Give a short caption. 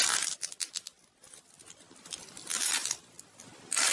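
Clay imitation doughnuts being squeezed and torn apart by hand.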